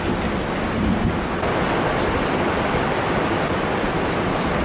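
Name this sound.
rain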